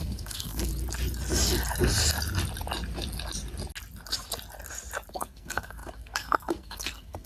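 Close-miked chewing and wet mouth sounds of someone eating boneless chicken feet in soy sauce with rice, full of many short clicks and smacks. Fingers pick food off the plate between bites.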